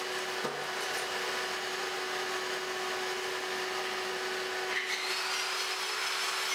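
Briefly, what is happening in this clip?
Dust-free drywall sanding.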